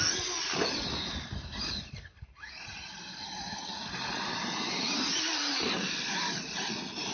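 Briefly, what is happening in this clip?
Electric motors and geared drivetrain of a Traxxas E-Maxx RC monster truck whining as it drives through sand.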